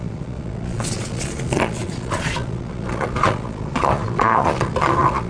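Hands handling paper sheets and a notepad in an open metal tin: a series of light, irregular rustles, scrapes and taps, coming more often in the second half.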